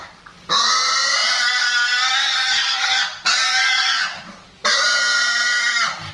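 Young pig squealing in long, loud screams while restrained and castrated. The screams break off briefly for breath about half a second in, near the middle, and about four and a half seconds in.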